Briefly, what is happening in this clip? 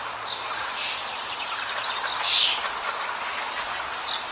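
Many small birds chirping.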